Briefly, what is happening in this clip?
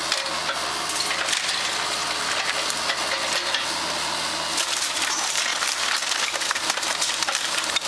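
A Kubota KX91-3 mini excavator's diesel engine runs hard while its bucket tears and crushes the wooden framing and boards of a house extension, with repeated cracking and splintering of wood.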